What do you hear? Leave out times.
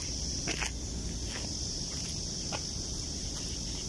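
Steady, faint, high-pitched buzzing of an insect chorus.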